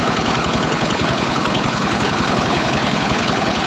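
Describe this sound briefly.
Small single-cylinder diesel engine running steadily at an even, fast beat while driving a dough extruder.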